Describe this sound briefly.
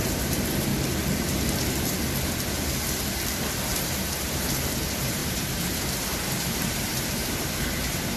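Steady rain falling.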